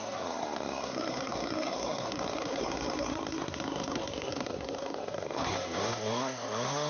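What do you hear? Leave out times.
Tanaka ECS-3309 two-stroke chainsaw engine, just started, running steadily at high speed.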